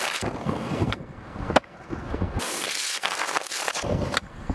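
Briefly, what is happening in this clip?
Skateboard wheels rolling over pavement and concrete, broken by sharp clacks of the board's tail popping and the board landing, repeated over several tricks.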